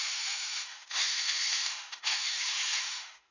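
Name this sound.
electric ratchet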